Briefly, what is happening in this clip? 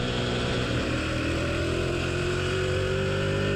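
A 49cc bike engine running under way.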